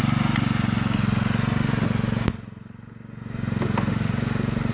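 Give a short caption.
Riding lawn mower's engine running steadily as it drives off across the yard, fading a little as it moves away.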